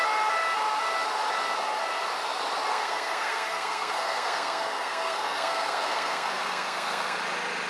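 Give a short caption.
Automatic track warning system (ATWS, Rottenwarnanlage) horns sounding a loud, pulsing multi-tone warning, the signal that tells track workers a train is approaching. Passing trains rumble and rush underneath.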